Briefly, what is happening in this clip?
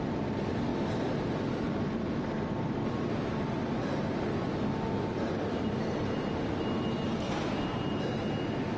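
Steady industrial machinery noise from a door-panel press line.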